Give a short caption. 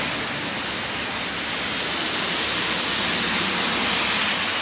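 Street traffic on a wet road.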